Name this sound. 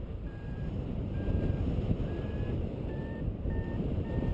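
variometer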